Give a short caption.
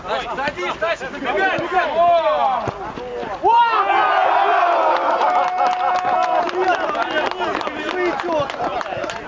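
Men shouting on a football pitch, several voices overlapping with unclear words.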